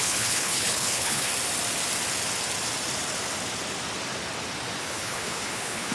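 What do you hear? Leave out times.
A steady, even rushing hiss that slowly grows a little quieter.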